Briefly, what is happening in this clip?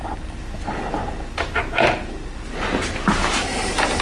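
Small plastic toy figures being pulled out of a clear, thin rigid plastic blister tray.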